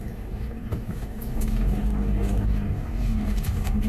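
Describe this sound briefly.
Car engine and tyre rumble heard from inside the cabin as the car creeps forward and turns at low speed.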